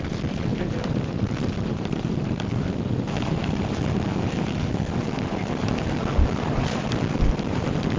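Passenger train carriage running noise: a steady rumble with a rush of wind on the microphone, so loud that the recording is clipped.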